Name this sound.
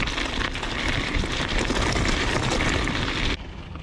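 wind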